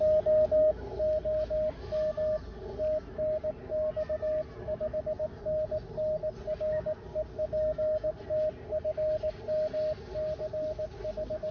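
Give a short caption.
Morse code (CW) on an amateur radio transceiver: a single steady-pitched beep keyed on and off in dots and dashes.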